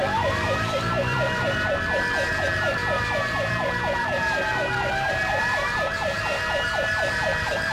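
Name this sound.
siren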